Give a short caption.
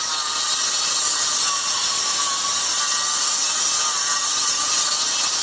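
Kobalt 24-volt 6-1/2-inch cordless circular saw with its stock 24-tooth blade cutting through two stacked half-inch OSB sheets on a 4 amp-hour extended run battery. A loud steady motor whine, wavering slightly in pitch under load, runs over the rasp of the blade in the board.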